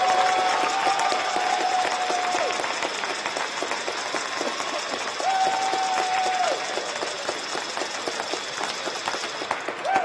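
Arena audience applauding, with a long held cheer standing out over the clapping twice: once from the start for about three seconds and again around five and a half seconds in.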